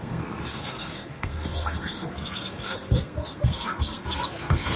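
Marker pen writing on a whiteboard: faint scratchy strokes with a few light taps of the tip.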